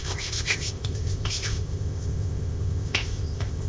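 Hands rubbing aftershave into a bearded face: several short, soft brushing strokes of palms over skin and stubble, over a steady low hum.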